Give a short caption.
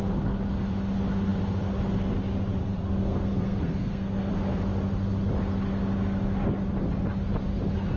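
An engine running steadily at one unchanging speed, a constant low drone that holds for the whole stretch.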